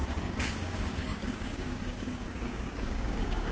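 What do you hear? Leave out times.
Outdoor street background noise: a steady low rumble of traffic.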